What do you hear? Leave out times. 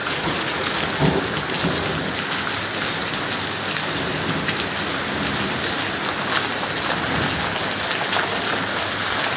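Heavy rain pouring steadily onto a street, with low rolls of distant thunder rising under it several times.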